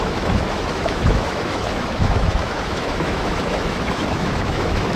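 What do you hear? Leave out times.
Steady rush of water along the hull of a Hobie Pro Angler 14 fishing kayak under way on Torqeedo electric power, with uneven low rumbles mixed in.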